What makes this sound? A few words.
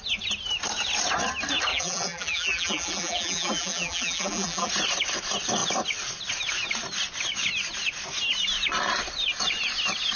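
birds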